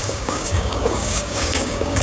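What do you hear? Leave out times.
A person eating ice cream close to the microphone: irregular bites and crunches with chewing between them, full of sharp wet clicks and smacks.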